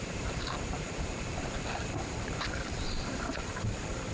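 A few light knocks and taps on the wooden canoe as fish and gear are handled and a board is laid over the fish hold, with a louder knock near the end.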